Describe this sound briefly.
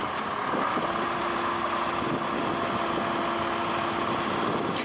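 Diesel truck engine, an International DT466, running steadily to drive the Altec aerial's hydraulics while the boom is lowered and folded down. A steady whine comes and goes several times as the boom moves.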